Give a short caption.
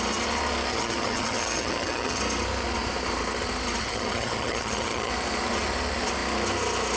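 Bosch GSA 10.8 V cordless reciprocating saw cutting steadily through oak, its motor running without a break as the blade saws back and forth. The saw vibrates heavily in the cut.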